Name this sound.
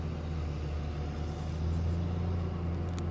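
car engine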